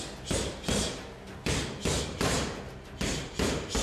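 Boxing gloves smacking into handheld focus mitts, about nine sharp hits in three quick three-punch combinations with short pauses between them.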